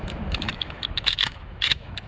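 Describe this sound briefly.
Irregular clicks, crackles and scrapes from an old 16-gauge pump-action shotgun being handled and brought up to the shoulder.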